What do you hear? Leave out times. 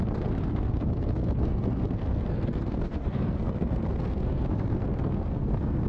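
Steady wind buffeting on the camera microphone aboard a jet boat running at speed, with the boat's engine and rushing water underneath.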